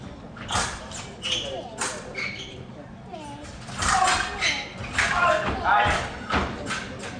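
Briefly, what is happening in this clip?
Épée blades clicking and clashing, with sharp knocks of fencers' feet on the piste during a bout.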